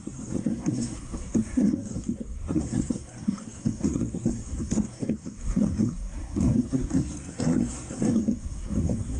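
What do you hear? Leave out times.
Wind buffeting the microphone, with small waves slapping against a kayak's hull in irregular low thumps.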